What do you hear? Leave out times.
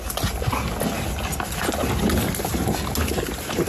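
Young Malinois puppies eating rice from a plastic bowl on a tiled floor: scattered clicks and taps of mouths, paws and bowl, starting after a scoop scrapes rice out of a metal pot.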